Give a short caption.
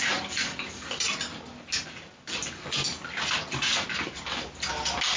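Wet eating sounds up close: irregular lip smacks, sucking and small clicks of shell as crab and snails are picked apart and eaten by hand.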